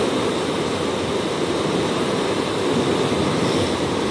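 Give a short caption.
Turbulent water rushing and churning inside a concrete dam shaft, a loud steady rush.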